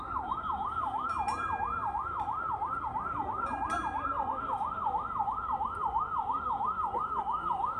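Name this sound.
siren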